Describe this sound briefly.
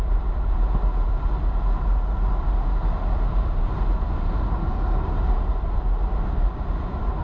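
Wind buffeting the camera's microphone at speed, a heavy low rumble, with the hiss of edges sliding and scraping over groomed snow.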